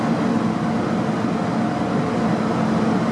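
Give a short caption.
Stuttgart S-Bahn electric multiple units in an underground station: a steady rumble with a broken electric hum from the standing trains.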